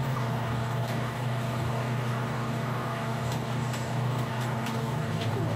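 Steady low hum of running endoscopy equipment, with a few faint clicks.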